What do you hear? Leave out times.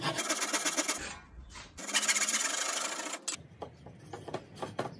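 Bahco ProfCut handsaw cutting the shoulders of a wooden tenon. It makes spells of quick, rhythmic rasping strokes broken by short pauses, with a few sharp knocks in between.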